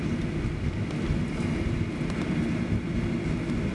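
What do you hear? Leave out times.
Cabin noise inside a Boeing 737-800 on the ground before takeoff. The CFM56 jet engines run at low thrust with a steady low hum over the rumble of the airframe, with a few faint clicks.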